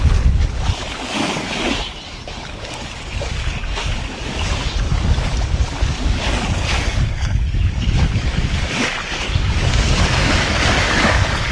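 Wind gusting across the microphone over the rush and splash of sea water along a sailboat's bow as it moves through choppy water, the hiss of the water swelling in surges.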